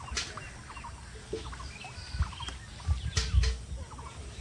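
Small birds chirping repeatedly, with a few dull knocks and thumps, the loudest cluster a little past three seconds in.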